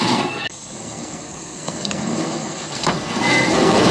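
A vehicle engine revving up, its pitch rising and the noise growing louder for about a second and a half until it cuts off suddenly. A single sharp knock comes just before it.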